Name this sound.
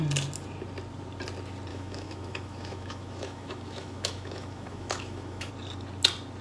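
chewing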